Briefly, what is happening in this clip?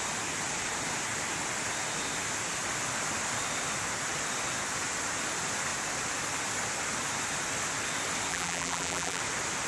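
Steady rush of a flowing stream: an even hiss of running water that does not change.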